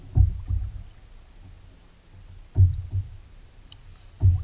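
Three dull knocks on the hollow plastic hull of a Trident 13 kayak, spaced a second or two apart.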